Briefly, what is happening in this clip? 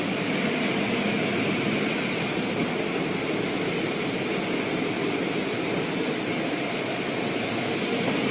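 Car wash equipment running, a steady rushing noise.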